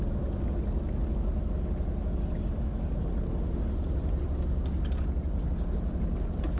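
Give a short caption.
Boat's engine idling, a steady low rumble.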